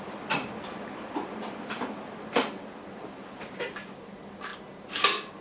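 Irregular clicks and knocks in a train driver's cab, about ten of them at uneven spacing and the loudest near the end, over a steady hiss.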